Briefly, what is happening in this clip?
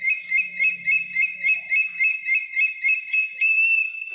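Bald eagle calling.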